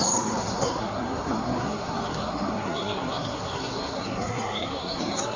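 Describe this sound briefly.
Small songbirds chirping and calling over a steady low rush of outdoor background noise.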